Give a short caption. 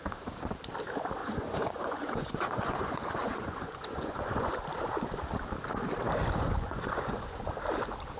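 Lake water sloshing and splashing right at the microphone as a person floats low in the water on an inflatable tube, in irregular uneven splashes.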